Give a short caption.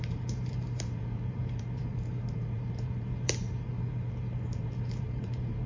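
Light scattered ticks and clicks of an X-Acto knife tip and vinyl stencil pieces being picked at and pressed onto a leather sneaker.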